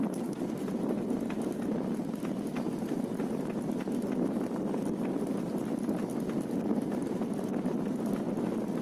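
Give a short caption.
Steady rushing wind on the microphone and road rumble from riding along a paved road, with faint clicks and rattles throughout.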